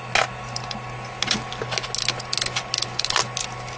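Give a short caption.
Small metal model tank parts clicking and clinking as they are handled and fitted together on a workbench.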